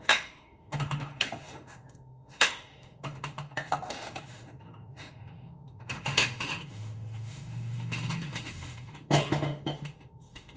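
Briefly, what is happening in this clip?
Steel spoon clinking against stainless steel pots as boiled eggs are scooped out of hot water and set down in a bowl of cold water.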